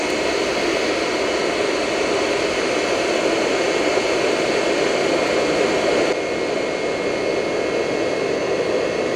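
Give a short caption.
Cheap hair dryer running steadily as the blower of a charcoal-briquette furnace made from a steel paint can, forcing air through a steel pipe into the burning charcoal: a steady rushing noise with a thin constant whine.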